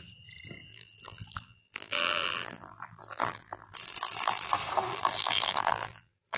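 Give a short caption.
Plastic toy excavator and toy trucks handled in wet mud: scattered clicks and knocks of plastic, with a few longer bursts of scraping.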